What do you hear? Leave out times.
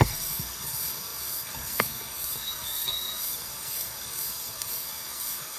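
Red-tailed laughingthrush singing.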